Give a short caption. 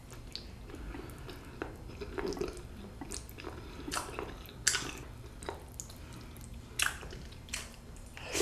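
Close-up eating sounds of Japagetti black-bean-sauce instant noodles: noodles slurped off chopsticks in several loud slurps, with chewing in between.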